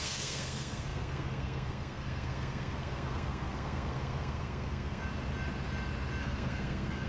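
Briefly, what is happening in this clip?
Norfolk Southern EMD SD70ACE diesel-electric locomotive approaching from a distance at the head of a freight train.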